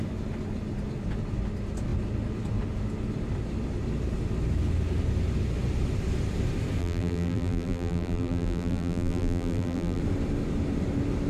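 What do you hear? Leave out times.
Inside the cab of a Mitsubishi Fuso Fighter diesel truck driving on a wet road in rain.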